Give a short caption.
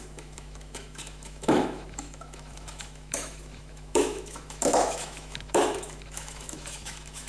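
Black 5 mm acrylic panels clicking and knocking against each other as the top plate of a laser engraver frame is worked onto the tabs of the box and pressed into place.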